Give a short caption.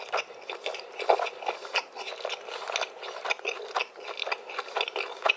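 Close-miked chewing of cheesy grilled chicken: a dense, steady run of wet mouth clicks and crunches.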